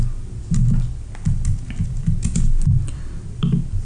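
Computer keyboard keystrokes: a run of irregular taps and clicks as a URL is edited.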